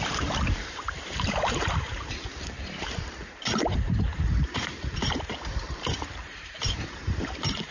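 Water sloshing and splashing, with about half a dozen sharp, irregular knocks and clinks in the second half.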